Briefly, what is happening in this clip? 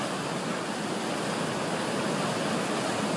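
Steady rushing of sea waves and surf, an even hiss with no breaks.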